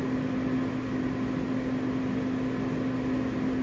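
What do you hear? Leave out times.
Steady electrical hum with one held tone over even room noise.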